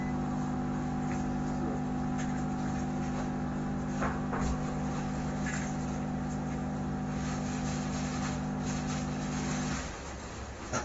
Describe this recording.
Bäckerei mit Minisupermarkt. Ein perfekt authentischer Ort, um in einheimisches Treiben eintauchen zu können. Die neuesten Nachrichten stehen nicht in der Zeitung, sondern diese erfährt man hier!